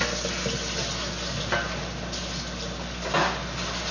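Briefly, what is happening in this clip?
Kitchen tap running into a sink, with a few knocks and clinks of dishes.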